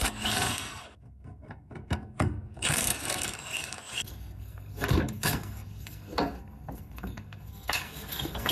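Hand tools working the seized rear sway bar bracket bolts on a Nissan 350Z: two stretches of rapid metal-on-metal wrenching, each about a second long, then a handful of separate metallic clicks and clinks.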